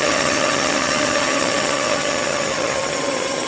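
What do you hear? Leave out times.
Onboard sound of a HobbyZone Firebird Stratos RC plane's twin electric motors and propellers droning steadily under wind rush.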